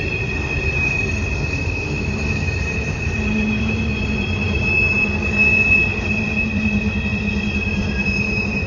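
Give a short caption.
A train rolling through a tight curve with a steady low rumble, its wheel flanges squealing in several high, held tones that run throughout.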